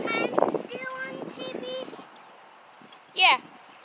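Children's high-pitched voices calling out, half-heard, over a rough rustle in the first second. About three and a half seconds in comes one short, loud, high-pitched child's yell that sweeps up and back down.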